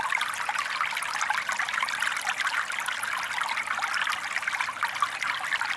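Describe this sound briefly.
Gentle stream trickling and babbling steadily, a constant rush of water with fine splashing detail.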